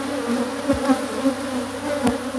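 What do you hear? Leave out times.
Steady buzzing of a strong honeybee colony, many bees flying and crawling around the open hive. A few sharp taps or knocks cut through the hum.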